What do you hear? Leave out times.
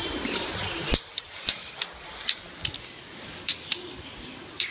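A series of sharp, separate clicks at uneven spacing, about five loud ones and a few fainter ones, from a hand tool being worked.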